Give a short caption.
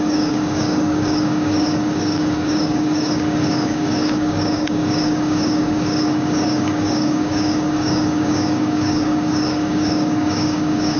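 Steady hum of the bending-test machine with a regular high-pitched chirp repeating evenly throughout. A few faint sharp ticks.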